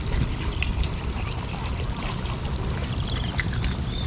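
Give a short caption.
Shallow seawater trickling and sloshing over a steady low rumble, with scattered small clicks.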